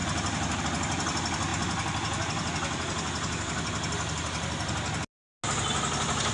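Engine idling steadily with a fast, even throb. The sound cuts out completely for a moment about five seconds in, then the engine noise resumes.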